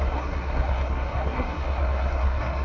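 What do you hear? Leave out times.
Pipistrel Virus light aircraft's Rotax 912 engine and propeller droning steadily in flight.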